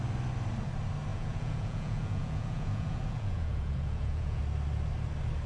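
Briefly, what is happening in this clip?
Rollback tow truck's engine running with road noise inside the cab as it drives.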